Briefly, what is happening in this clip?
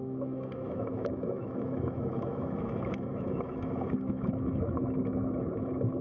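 Underwater ambience: a steady low hum over a noisy wash, with a few sharp clicks scattered through it.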